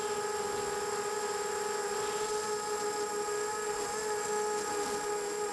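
250-size FPV racing quadcopter's brushless motors and propellers whining at a steady high pitch, heard through its onboard camera, the pitch wavering slightly as the throttle shifts.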